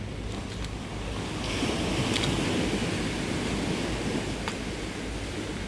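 Sea waves washing over a rocky shore, one wave swelling up about one and a half seconds in and fading away, over a steady low wind rumble on the microphone. A couple of light clicks from a clear plastic lure box being handled.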